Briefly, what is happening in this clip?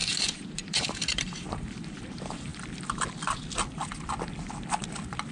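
Small hand trowel digging into shell-strewn beach gravel and sand, crunching and scraping in quick strokes.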